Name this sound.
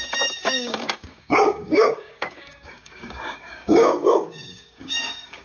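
dog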